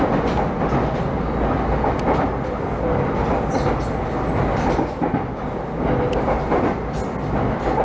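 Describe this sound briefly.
Train running along the line, heard from inside the passenger car: steady running noise from wheels on rail, with irregular clicks and clacks over the track.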